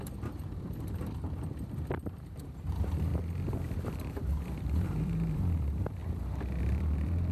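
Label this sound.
jeep engine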